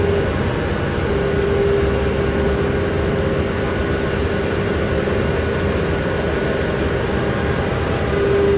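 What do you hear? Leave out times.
An engine running steadily: a low hum with a faint humming tone that fades in and out.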